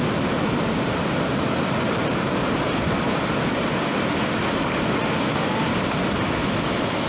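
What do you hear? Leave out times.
Ocean surf: waves breaking and whitewater rushing, a steady, even wash of noise with no distinct crashes standing out.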